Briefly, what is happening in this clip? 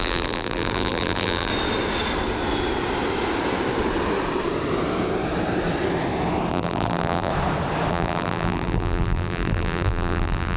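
McDonnell Douglas MD-80-series jet airliner passing close on landing approach, its two tail-mounted Pratt & Whitney JT8D turbofans giving a loud, steady rumble.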